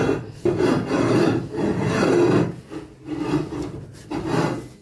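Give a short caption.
Steel drill spindle being twisted back and forth by hand inside its cast-iron bearing housing: an irregular metal-on-metal scraping rub in repeated strokes.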